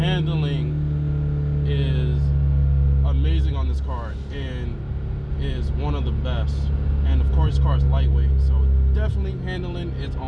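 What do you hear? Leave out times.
Honda Civic Si's 2.0-litre K20 four-cylinder engine droning steadily while cruising, heard inside the cabin.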